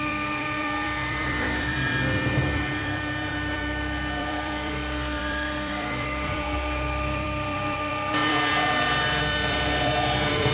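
2.2 kW spindle of a 6090 CNC router running at about 10,000 rpm while a fine cutter mills a solid brass coin blank: a steady whine with several fixed tones. About eight seconds in, the sound turns brighter and a little louder.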